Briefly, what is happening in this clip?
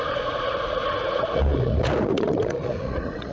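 Muffled underwater sound picked up by an action camera in a swimming pool.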